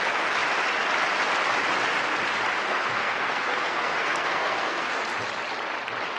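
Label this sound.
applause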